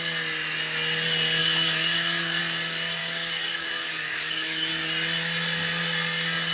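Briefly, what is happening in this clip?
Falcon X micro RC helicopter's small electric motors and rotors whirring in steady flight, a buzzing hum whose pitch shifts up and down a little several times.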